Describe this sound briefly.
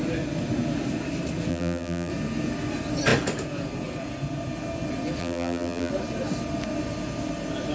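Renfe Cercanías commuter train running through an underground station, heard from inside the car as a steady rumble of wheels and running gear.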